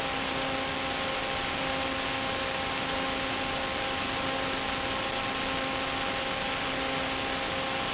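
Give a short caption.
A steady electrical hum with a row of overtones over an even hiss. It does not change at all, which fits noise on the audio channel of an analog FPV video link rather than the motors heard through a microphone.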